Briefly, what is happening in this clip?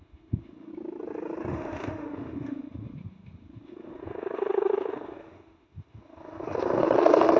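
A kite's 4.5-metre sendaren, a bamboo bow hummer with a taut ribbon, droning in the wind with a low buzzing hum.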